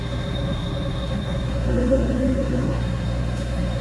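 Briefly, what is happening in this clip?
Aeon Mira 9 laser engraver framing the job: its gantry motors run the head around the outline of the engraving to check placement.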